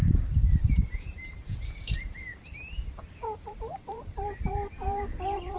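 Domestic hen clucking: a fast run of short, pitched clucks, about four a second, starting about halfway in. Faint high bird chirps come before it.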